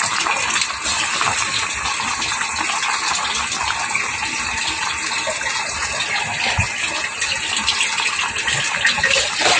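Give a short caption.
Coconut-milk fish stew simmering in a pot under a layer of bok choy: a steady hissing, crackling noise.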